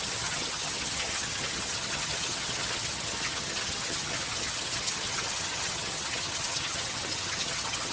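Heavy rain pouring down in a steady hiss, with scattered sharp ticks of single drops striking close by.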